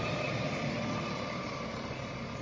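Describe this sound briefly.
Rear-loader garbage truck running: a steady engine and road noise that gradually fades, with a faint whine wavering through it.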